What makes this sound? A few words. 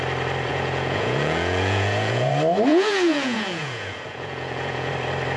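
motorcycle engine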